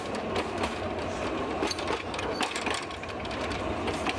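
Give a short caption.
Narrow-gauge railway wagon rolling along the track: a steady rumble of wheels on rail, with the open wooden flatcar rattling and clicking throughout.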